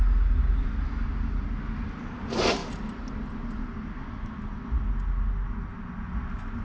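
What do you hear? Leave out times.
Handling sounds at a workbench as a bead of RTV sealant is laid around the bolt holes of a steel differential cover: low rumbling in irregular bursts under a faint steady hum.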